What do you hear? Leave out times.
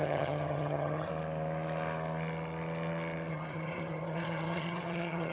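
Engine and propeller of a giant 45% scale Decathlon RC airplane in flight.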